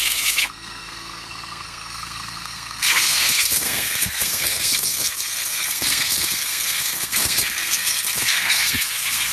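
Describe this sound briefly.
Compressed-air blow gun blasting air through a small black plastic engine part to clean it out.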